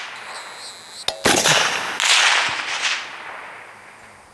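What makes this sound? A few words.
rifle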